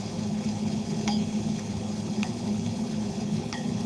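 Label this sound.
spoon and bowl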